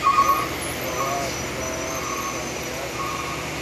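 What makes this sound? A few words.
reversing alarm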